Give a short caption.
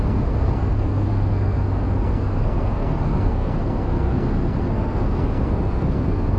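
Suzuki SV400S 90-degree V-twin running steadily at low road speed, its low engine note mixed with heavy wind and road noise.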